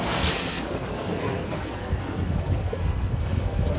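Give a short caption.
Choppy harbour water slapping and splashing against a stone seawall, with wind buffeting the microphone.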